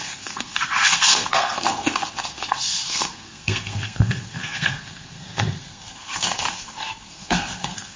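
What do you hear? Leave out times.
Cardboard box and plastic packaging rustling and knocking as they are handled, while a non-contact thermometer in a clear plastic holder is taken out of its box. Several sharp clicks and a few dull knocks come and go irregularly.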